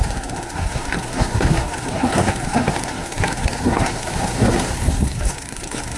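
Specialized Levo SL electric mountain bike rolling over a wet, rooty dirt trail: irregular knocks, thuds and rattles from the frame, chain and suspension as the wheels hit bumps, over a steady rush of tyre noise.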